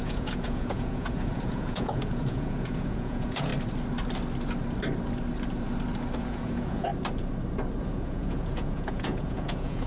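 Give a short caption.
Small hailstones, about nickel size, hitting the vehicle in sharp, irregular clicks over a steady hiss of rain.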